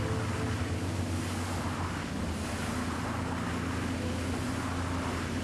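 Fishing charter boat under way at sea: a steady low engine hum under wind and rushing water.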